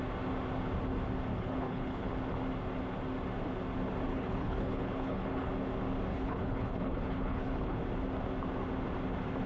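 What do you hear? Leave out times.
A car driving, heard from a microphone on its hood: a steady engine drone under wind and road noise.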